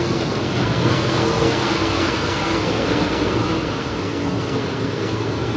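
A pack of dirt late model race cars running their V8 engines together around the track, heard as a steady, layered engine drone.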